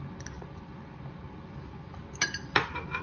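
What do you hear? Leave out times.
Cutlery and dishes clinking at a table over a steady low room hum.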